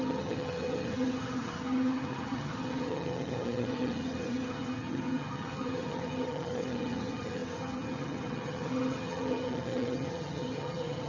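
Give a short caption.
Bissell Lift-Off Revolution Turbo upright vacuum cleaner running steadily as it is pushed back and forth over a rug. Its hum has a steady tone, with a lower tone that wavers slightly up and down in pitch.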